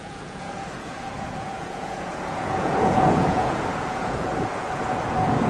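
Jet engines of a Japan Airlines Boeing 787 (GE GEnx) climbing out after takeoff: a rumbling roar that swells about halfway through, with a steady whine running beneath it.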